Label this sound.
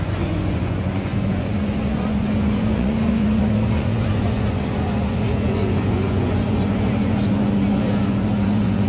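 ice resurfacer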